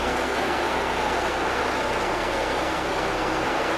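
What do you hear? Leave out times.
Caterpillar diesel engine of a Peterbilt 359 truck idling steadily after being started with fresh coolant.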